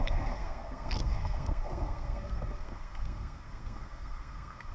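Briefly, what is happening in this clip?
Underwater sound picked up by a submerged camera: a quiet hush.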